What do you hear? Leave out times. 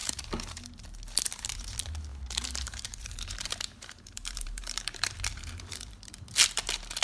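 Foil wrapper of a 1993–94 Upper Deck basketball card pack crinkling and tearing as it is opened by hand.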